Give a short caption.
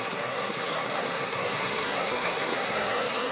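1992 Mack RD600 dump truck's EM6-300 six-cylinder diesel engine idling steadily as the raised dump body is lowered.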